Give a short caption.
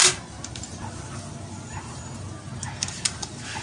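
Plastic clicks and taps of a compact cassette being handled and seated into the open tape compartment of a Sony TCM-57 cassette recorder.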